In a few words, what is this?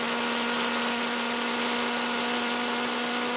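pulse jet engine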